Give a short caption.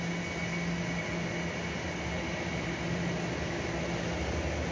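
Underground subway station sound: a steady, loud rumble and hum.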